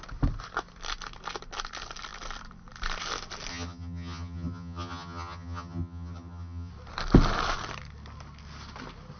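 A foil trading-card pack wrapper rustling as the cards inside are handled, shuffled and flicked through by hand: a run of rustles and soft clicks, with a louder rustle about seven and a half seconds in.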